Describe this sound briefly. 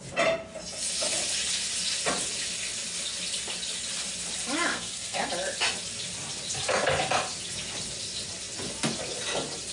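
Onions sizzling steadily in olive oil in a frying pan.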